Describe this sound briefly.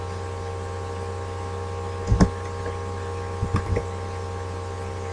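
Steady low electrical hum picked up by a laptop's built-in microphone.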